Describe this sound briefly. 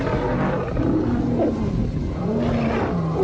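Male lions fighting: a loud, unbroken run of growls and snarls, many of them sliding down in pitch.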